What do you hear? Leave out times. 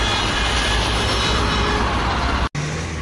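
Road traffic noise: cars and trucks running on a highway, a steady rumble in three cut-together stretches.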